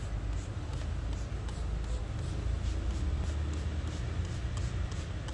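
Hand-pumped trigger spray bottle misting a young parakeet with quick, evenly spaced squirts, about three a second, over a steady low rumble.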